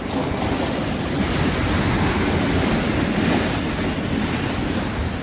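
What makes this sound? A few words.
ocean waves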